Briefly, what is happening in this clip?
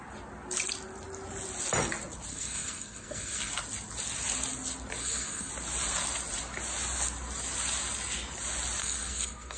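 Gloved hand kneading and squeezing crumbly ma'moul dough in a bowl: soft, irregular squishing and rubbing.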